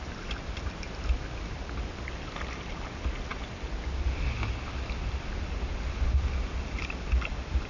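Kayak paddling: soft splashes and drips of water from the paddle blades, heard as scattered small ticks, over a low steady rumble.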